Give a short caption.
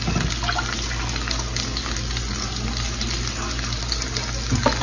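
Cooking oil being poured from a plastic gallon jug into a pot, over the steady sizzle of sausages frying in a pan.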